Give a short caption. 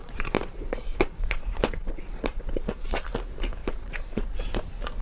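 Close-miked crunching of a frozen ice-cream bar's hard coating being bitten and chewed: a quick, uneven run of crisp cracks.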